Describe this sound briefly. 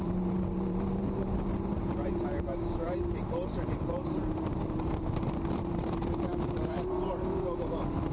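Lamborghini Gallardo's V10 engine under hard acceleration on a race track, heard from inside the cabin.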